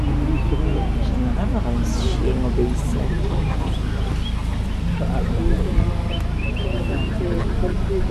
Nages Maison de Payrac
Fête paysanne Maison de Payrac, démonstration de travail de Border, chiens de troupeaux.
Nages, France, 13 August 2011